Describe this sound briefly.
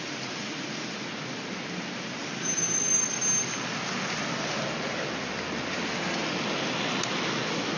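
Steady hiss of a wet street, with passing traffic and no engine running yet.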